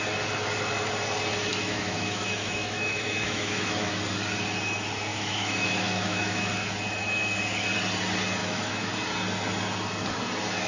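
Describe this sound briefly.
Sebo Automatic X4 upright vacuum cleaner running steadily as it is pushed over carpet: a constant motor hum with a thin high whine on top.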